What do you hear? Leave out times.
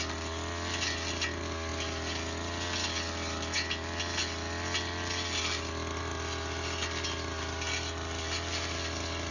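Ogawa backpack brush cutter's two-stroke engine running at high speed while its blade slashes through dense weeds and brush, with frequent crackling hits as stems are cut. The engine note shifts slightly a couple of times.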